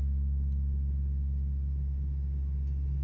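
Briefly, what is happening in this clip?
Steady low drone of an airliner's turboprop engines and propellers heard inside the cabin, with several low humming tones held at a fixed pitch.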